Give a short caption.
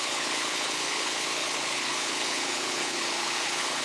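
TIG welding arc from an Everlast PowerARC 160STH inverter welder running on power from a Predator 8750 inverter generator: a steady hiss over a steady hum.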